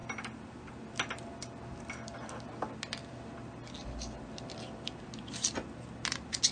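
Light metallic clicks and clinks from an Elzett magnetic rotor lock cylinder being handled with its key in the plug and a follower rod pushed in: scattered single clicks, then a quick run of them about five and a half to six and a half seconds in.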